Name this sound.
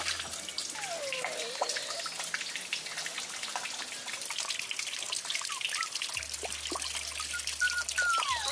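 water wheel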